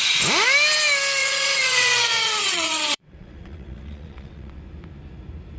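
A high-speed power tool cutting the metal shift lever: a loud whine that dips sharply and picks back up just after the start, then slowly sags in pitch. It stops abruptly about two and a half seconds in, leaving a quieter low rumble.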